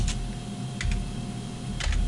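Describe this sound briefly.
Typing on a computer keyboard: irregular keystrokes in short runs with brief pauses between them.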